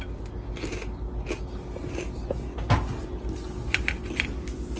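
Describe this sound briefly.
Crunching and chewing of a crisp deep-fried corn-tortilla taco being bitten into.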